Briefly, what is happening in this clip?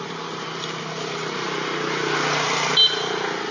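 A motor vehicle passing by.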